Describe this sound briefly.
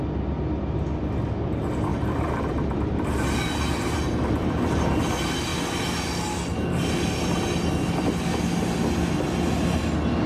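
EMD 20-645 two-stroke diesel engine of the MZ 1450 locomotive running steadily as it hauls a freight train past, growing louder as it comes near.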